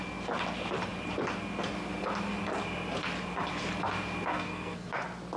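A steady run of sharp clacks, about two a second, over a low steady hum.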